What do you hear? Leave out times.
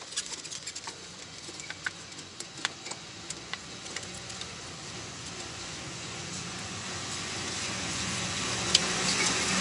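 A road vehicle passing by.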